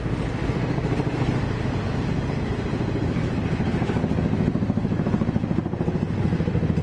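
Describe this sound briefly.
Union Pacific intermodal freight train rolling past: trailer-carrying flatcars and double-stack container well cars clattering steadily over the rails.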